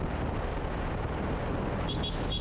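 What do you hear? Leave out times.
Wind rushing over a helmet-mounted camera with a Yamaha R15 V4 motorcycle's 155 cc single-cylinder engine running at a steady cruising speed.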